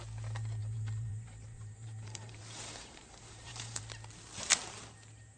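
Soft rustling and crackling of dry grass as an impala grazes, with a few sharp snaps of stems from about two and a half to four and a half seconds in. A low steady hum runs underneath.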